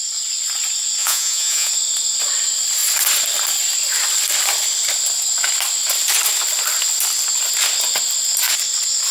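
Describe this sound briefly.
Insects chirring in a steady, high-pitched drone.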